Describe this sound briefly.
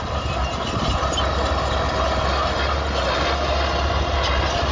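Mini bulldozer working.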